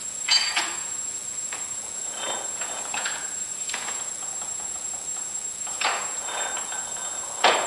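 Scattered metallic clinks and taps of a spanner and the metal change gears of an American Pacemaker lathe as a gear is fitted and its backlash set by hand. A sharper clink comes about half a second in and another near the end, with lighter ticks between.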